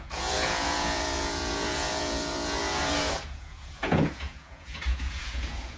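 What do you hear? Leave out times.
Electric dog grooming clippers running with a steady hum as they are worked through a Yorkie cross's coat.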